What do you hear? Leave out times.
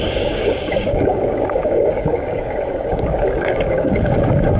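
Scuba breathing through a regulator underwater.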